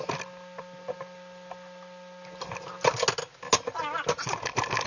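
Handling noise as the camera is moved closer to a hard case: a sharp click at the start, then a quiet stretch with a faint steady electrical hum, and from about three seconds in a run of knocks, clicks and scraping.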